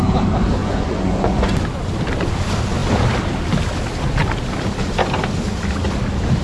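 Wind buffeting the microphone on a boat at sea, over the wash of waves against the hull, with a few faint clicks.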